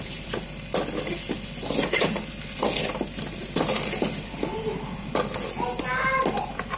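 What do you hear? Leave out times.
A metal spatula scraping and stirring boiled raw banana pieces through a dry ground masala in a metal kadai: repeated irregular scrapes and knocks against the pan, over a faint steady sizzle.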